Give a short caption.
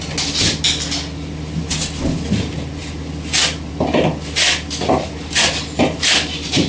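Metal trowel scraping and clicking as mortar is spread into a wall corner seam.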